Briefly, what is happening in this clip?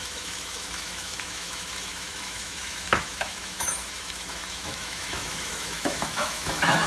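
Tadka masala of onion, garlic, green chilli and chopped tomato sizzling in a metal frying pan.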